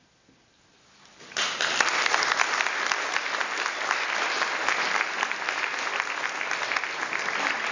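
After a short hush, an audience breaks into applause about one and a half seconds in, the clapping then carrying on steadily.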